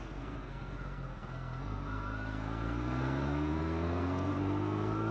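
Kawasaki ZX-10R inline-four engine accelerating in one gear, its pitch climbing steadily from about one and a half seconds in, then dipping briefly near the end.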